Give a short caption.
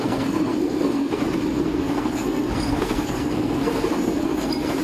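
Passenger train running along the track: the steady noise of carriage wheels on the rails, with a constant hum, unbroken throughout.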